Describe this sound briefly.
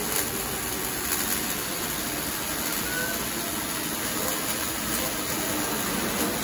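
Automatic welding machine's arc running steadily as the torch welds the circumferential seam of a water heater tank: a continuous, even hiss with no pauses.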